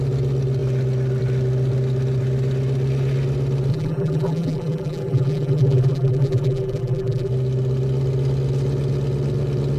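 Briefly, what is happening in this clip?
Ferrari 348's V8 engine running at a steady, unchanging speed, one even note with no revving.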